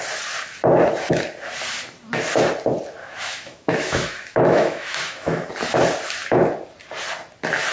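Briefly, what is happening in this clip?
Hands squeezing and kneading crumbly tapioca-starch dough in a plastic bowl: irregular squishing and rubbing, with a few sharper thumps.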